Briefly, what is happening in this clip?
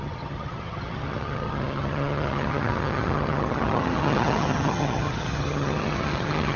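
Boeing 737 jet taxiing past.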